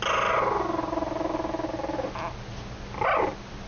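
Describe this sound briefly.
Newborn puppies squeaking and whining: a string of short high cries.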